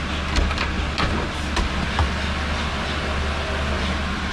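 Latch clicks and light knocks as the lower door of a boat's galley refrigerator-freezer is pulled open: a handful in the first two seconds, the sharpest about a second in. A steady low hum sits under them throughout.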